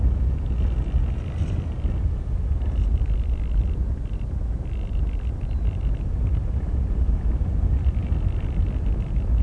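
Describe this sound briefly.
Wind rushing over the on-board camera microphone of a Multiplex Easy Star RC plane in flight, a steady low rumble, with the faint hum of its electric pusher motor and propeller.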